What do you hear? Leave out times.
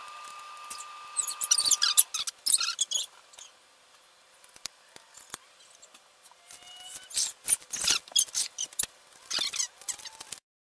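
Small hex screwdriver driving screws into a carbon-fibre multirotor frame: many quick high clicks and little squeaks.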